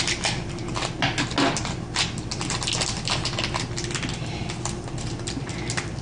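Irregular crinkling and clicking of a small plastic toy wrapper being opened and crumpled by hand, with a few sharper clicks in the first two seconds.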